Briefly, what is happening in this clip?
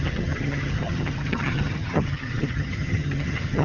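Mountain bike riding on dry dirt singletrack: wind buffeting the microphone over tyre rumble on the trail, with a few scattered knocks and rattles.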